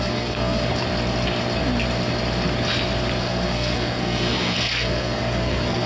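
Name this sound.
water pump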